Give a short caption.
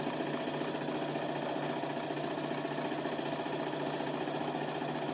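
A Super 8 film projector running: a steady, rapid mechanical clatter with a constant motor hum underneath.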